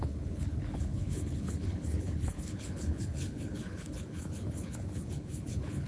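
Hands rubbing and lightly patting a baby monkey's oiled paw in a massage: a quick run of soft skin-on-skin strokes, about five a second, starting about a second in.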